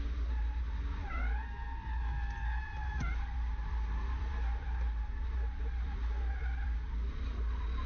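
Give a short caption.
Toyota JZX100's engine heard from inside the cabin during a drift run, revs rising and falling, with the tyres skidding and squealing over a heavy steady rumble.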